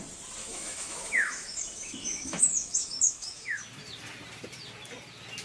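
Birds calling: a couple of short falling chirps and a brief burst of high twittering around the middle, over faint outdoor background noise.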